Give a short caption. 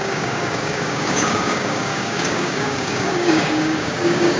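Street ambience of steady traffic noise.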